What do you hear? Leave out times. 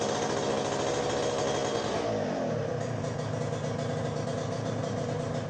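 Yamaha TZM 150's two-stroke single-cylinder engine running at high revs after ten years of standing.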